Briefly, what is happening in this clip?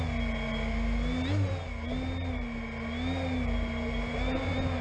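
Brushless motors and propellers of a 12S X-class FPV quadcopter, heard from its onboard camera, whining steadily while it hovers low. The pitch wavers gently up and down with small throttle changes.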